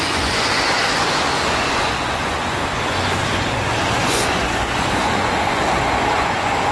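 GM G12 diesel-electric locomotive approaching at speed, its diesel engine droning under a steady rumble of wheels on the rails.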